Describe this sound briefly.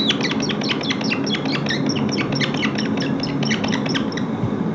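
Rose-ringed parakeet giving one short rising whistle.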